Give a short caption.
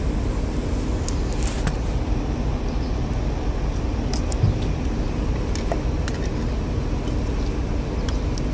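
Scattered small plastic clicks and taps as a replacement PCV valve cap and its spring are pressed into place on a BMW N13 engine's valve cover, over a steady low background rumble.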